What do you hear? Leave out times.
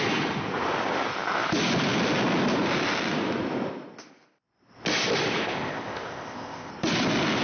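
Neon Diablo 5-inch canister shells bursting one after another. Each burst is a sudden loud bang with a long rumbling echo that dies away. There are about four bursts, with short silent gaps between them.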